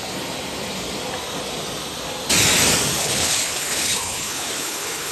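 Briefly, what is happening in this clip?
Pressure washer jet spraying a car's wheel and tyre.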